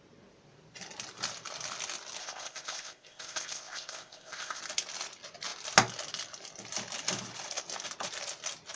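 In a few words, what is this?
plastic bag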